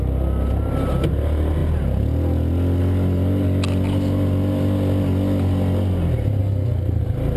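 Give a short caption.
Yamaha Rhino side-by-side's single-cylinder engine running under load on a rough dirt trail, its pitch rising and falling as the throttle is worked. A few sharp knocks are heard.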